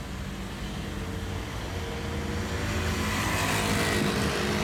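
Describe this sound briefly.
Road traffic on a multi-lane city street.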